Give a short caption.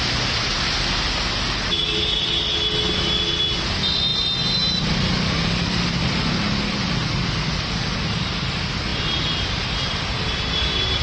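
Heavy rain beating on a flooded road.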